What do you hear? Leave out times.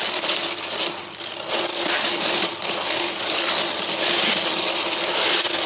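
Thousands of small metal balls rattling and clicking against one another as their tray is agitated, the chatter swelling and fading again and again, over a steady low hum.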